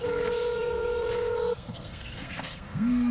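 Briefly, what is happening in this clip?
A phone call ringing out.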